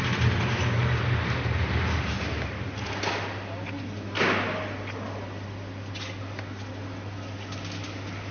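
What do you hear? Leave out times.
A steady low machine hum.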